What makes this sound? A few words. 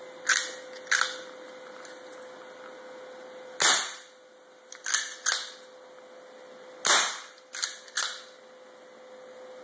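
airsoft gun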